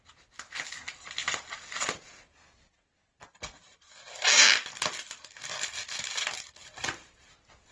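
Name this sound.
plastic packaging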